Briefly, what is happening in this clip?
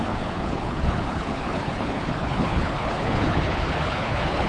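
Steady rushing of a small mountain stream cascading over rock, mixed with strong wind gusting on the microphone.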